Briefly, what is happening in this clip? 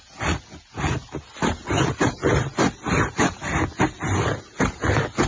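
Sneakered feet trampling on a bed.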